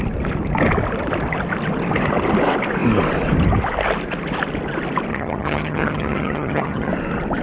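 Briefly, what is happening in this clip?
Sea water sloshing and splashing against a camera held at the surface, a steady run of small splashes and gurgles as swells lift it.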